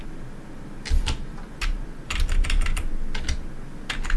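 Computer keyboard being typed on: short, irregular runs of key clicks with pauses between them, the first run starting about a second in.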